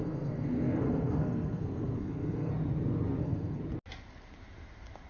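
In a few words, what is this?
engine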